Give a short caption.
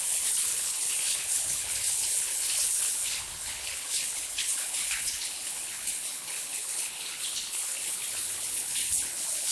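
Heavy rain pouring down on clay tile roofs and a paved street: a steady hiss dense with the patter of drops.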